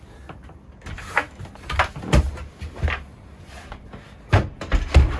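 Wooden table top being pulled out from under a sofa and handled, with light scraping and knocks, then several sharp wooden clunks near the end as it is set in place.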